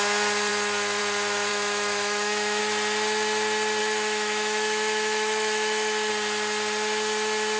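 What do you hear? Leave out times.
Komatsu 3500 35cc two-stroke chainsaw, just started.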